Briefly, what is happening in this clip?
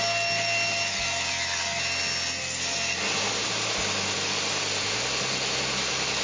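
Cabinet table saw ripping a hardwood board lengthwise, a loud, steady whine and cutting noise of the blade in the wood.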